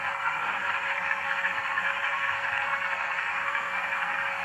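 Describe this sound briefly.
Loksound 5 DCC sound decoder in an HO scale GE Dash9-44CW model, playing a running GE diesel engine through the model's small speaker.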